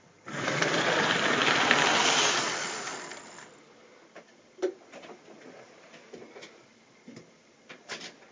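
Tri-ang model Barclay diesel shunter running in along the track: its small electric motor and wheels whirr loudly for about three seconds, fading away as it stops, followed by a few faint clicks.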